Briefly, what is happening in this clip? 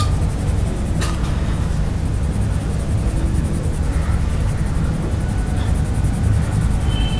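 Colored pencil shading on drawing paper: a faint, soft scratching of the lead over a steady low hum.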